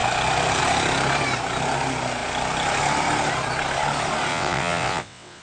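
Three-wheeled CNG auto-rickshaw engine running as it drives through floodwater, with the rush of water around it. The sound cuts off suddenly about five seconds in, leaving only faint flowing water.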